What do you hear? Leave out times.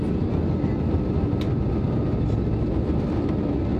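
Inside the cabin of an Airbus A320 rolling along the runway: a loud, steady rumble of engines and wheels.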